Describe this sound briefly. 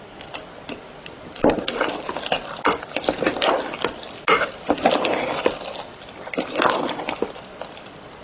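A rice paddle stirring and scooping sticky rice cooked with crushed Oreo cookies in a rice cooker's inner pot: irregular sharp knocks of the paddle against the pot, with soft wet scraping and squishing between them.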